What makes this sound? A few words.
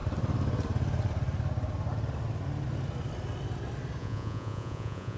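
vehicle engine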